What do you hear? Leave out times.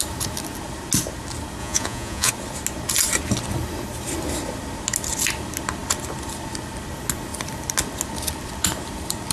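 Small irregular metallic clicks and scratches from a Peterson .018 Hook 3 and a .040 pry-bar tension tool working the pin stack of an American Lock 1100 padlock. Some clicks come singly and some in quick clusters: pins setting at the shear line under tension.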